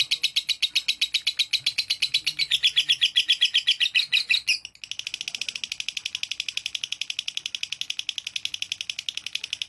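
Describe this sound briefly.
Lovebird ngekek: one long, unbroken chatter of rapid, high chirps.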